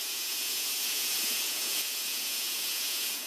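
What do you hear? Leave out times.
Waterfall: the steady rush and hiss of falling water, heard from close to the fall.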